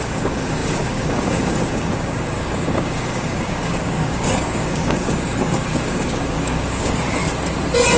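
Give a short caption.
Auto-rickshaw engine and road noise, heard from inside the open cabin while riding through traffic.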